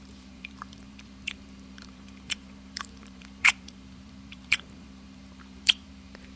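Close-miked wet mouth sounds: a scattered series of about eight short lip smacks, the three loudest about a second apart in the second half.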